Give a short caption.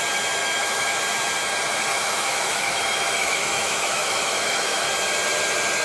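Handheld blow dryer blowing wet acrylic paint across a canvas in a Dutch pour, a steady rushing airflow with a thin motor whine.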